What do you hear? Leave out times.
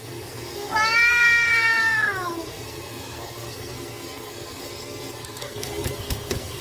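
KitchenAid Artisan stand mixer running steadily, its beater creaming butter and brown sugar in a stainless steel bowl.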